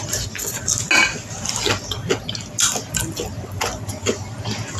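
A person chewing food close to the microphone, with small wet mouth clicks and smacks as she licks sauce from her fingers. There is a brief hum about a second in.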